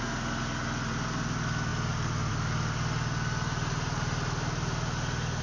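Honda GX630 V-twin engine of an Elemax SH11000 generator running steadily at constant speed. It is on a test run after its carburetor and magnetic fuel-cut switch were cleaned to cure a no-start.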